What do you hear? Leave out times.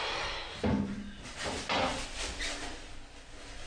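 Footsteps and rustling on a hard floor.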